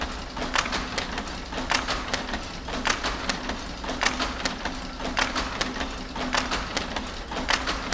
Muzeum Fabryki Manufaktura, Łódź, Polska - Old weaving machine
The Museum of the Factory is a place where you can discover the history of textile factory founded by Izrael Poznański in mid 19th century. In the times of its past glory the factory produced million of metres of cotton material.
Łódź, Poland